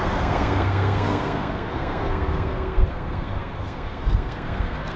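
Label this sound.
traffic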